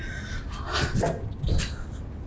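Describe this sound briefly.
A person breathing heavily in a small room: a few short, audible breaths and exhalations.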